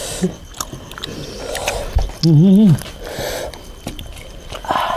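Close-up chewing and biting of roasted duck, with wet mouth smacks, small clicks and breaths. About halfway through a brief hummed vocal sound rises and falls.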